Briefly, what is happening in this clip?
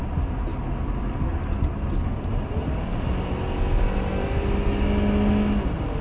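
Steady road and engine noise of a car at city-highway speed, heard from inside the cabin.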